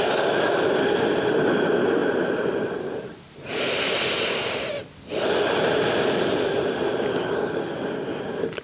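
A woman breathing slowly, deeply and audibly: two full breaths, each a shorter breath of about a second and a half followed by a longer one of three seconds or more that trails off.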